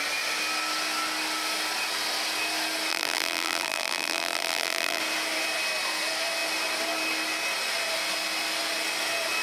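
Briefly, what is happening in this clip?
Vax Air Cordless upright vacuum cleaner running while pushed over carpet.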